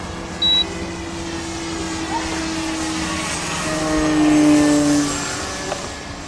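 Electric motor and propeller of a Flyzone Switch RC floatplane flying, a steady hum that swells as the plane passes close about two-thirds of the way through, its pitch dropping slightly as it goes by. A short high beep sounds just under half a second in.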